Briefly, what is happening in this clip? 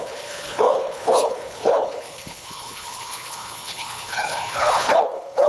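Dogs barking: about ten short, sharp barks in three clusters.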